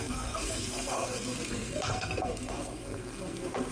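Sliced potatoes and onions sizzling as they fry in a skillet, with a spatula scraping and knocking against the pan a few times as they are stirred.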